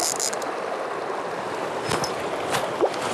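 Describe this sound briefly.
Running river water with a hooked Atlantic salmon splashing at the surface.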